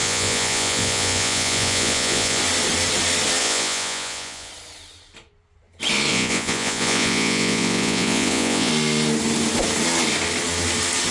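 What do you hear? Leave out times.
Corded electric drill boring into a tiled bathroom wall.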